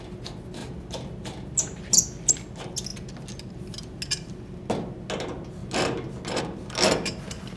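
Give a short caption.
Channel-lock pliers working the threaded metal coupling of a washer's water supply hose off its inlet valve.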